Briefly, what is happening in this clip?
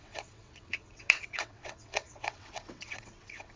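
A person biting and chewing crunchy brown pieces of food.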